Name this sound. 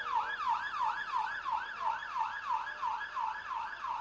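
siren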